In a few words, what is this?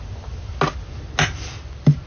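hand clicks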